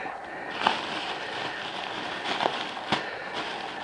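Plastic carrier bags in a cardboard parcel box rustling and crinkling as they are handled, with a few sharp crackles.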